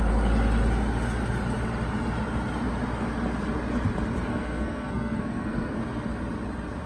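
Engine of a light truck heavily overloaded with sugarcane, running as it drives past and away on a dirt track, loud at first and fading steadily from about a second in.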